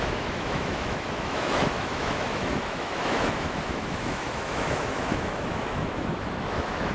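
Ocean surf breaking and washing onto a sandy beach, swelling louder about one and a half and three seconds in, with wind buffeting the microphone underneath.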